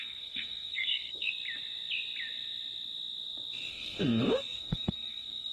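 Steady, high-pitched cricket-like insect trill, with short falling bird chirps over it in the first half. A brief swooping, voice-like sound comes about four seconds in, followed by two sharp clicks.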